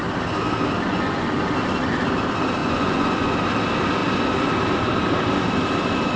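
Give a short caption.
Heavy diesel construction machinery running steadily under load: a dense engine rumble.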